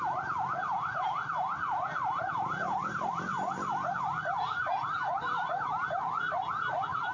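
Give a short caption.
A siren in a fast yelp.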